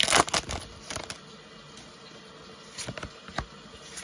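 Foil booster-pack wrapper crinkling as it is torn open, loudest in the first second. Then a few light clicks and rustles of trading cards being handled.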